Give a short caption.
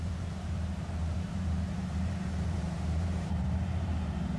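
Four-section 2TE10 diesel locomotive's ten-cylinder diesel engines working hard under load, a loud, deep, steady throb as it hauls a heavy freight train.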